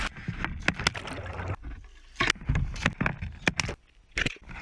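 Water sloshing around a small boat, with a run of sharp knocks and clinks over a low rumble.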